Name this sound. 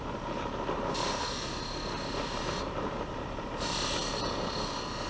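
bench buffer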